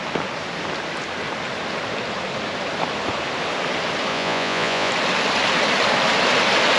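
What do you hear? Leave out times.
A rushing mountain creek, an even roar that grows steadily louder as it is approached.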